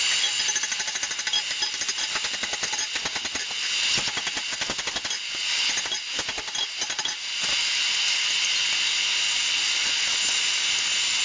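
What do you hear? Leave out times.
Electric shop blower fan running with a steady high whine and hiss.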